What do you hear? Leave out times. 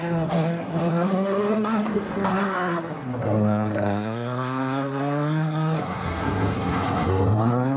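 Rally-prepared BMW E36 Compact's engine revving hard on a dirt slalom course, its note rising and falling many times as it accelerates and lifts between the gates.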